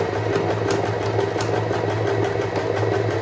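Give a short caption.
AEG NM 1714 household sewing machine running steadily, sewing a zigzag stitch as it is widened, with rapid even needle strokes over the motor hum. The machine is freshly cleaned and oiled and runs quietly.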